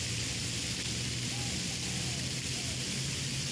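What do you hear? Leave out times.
Steady outdoor background hiss with a low hum underneath and a few faint short chirps.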